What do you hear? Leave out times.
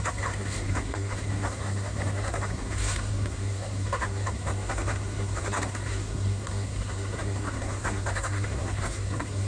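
Pen writing Chinese characters on a sheet of paper: a quick, uneven run of short scratching strokes and light taps of the tip. A steady low hum runs underneath.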